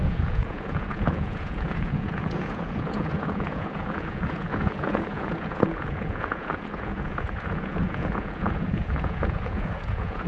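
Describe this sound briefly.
Wind buffeting the microphone of a camera riding on a mountain bike, with tyres crackling over a loose gravel track and many small rattles and clicks from the bike.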